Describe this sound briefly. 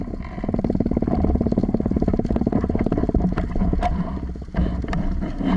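Underwater speargun shot.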